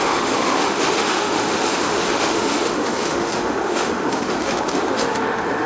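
A thin plastic bag rustling and crinkling as a hand rummages inside it, with scattered crackles over a steady hiss.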